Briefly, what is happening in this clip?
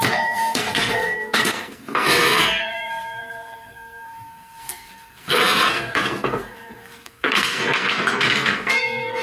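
Steel parts clinking and knocking against a square-tube steel frame as it is assembled, the metal ringing after the knocks.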